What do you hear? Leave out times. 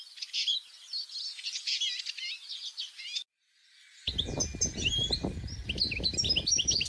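Small birds chirping, in quick runs of short calls throughout.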